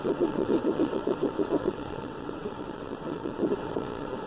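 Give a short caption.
Orange wax crayon rubbing back and forth on an air-dry clay tile.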